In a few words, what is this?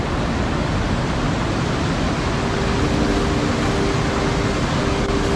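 ambient noise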